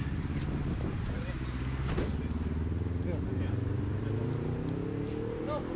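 Engine of a Mercedes-Benz city bus idling steadily close by, with an engine rising in pitch over the last couple of seconds as a vehicle speeds up.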